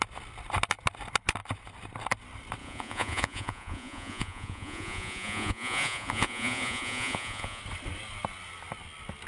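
KTM dirt bike engine revving up and down as it is ridden hard, with frequent sharp knocks and rattles from the bike bouncing over rough ground.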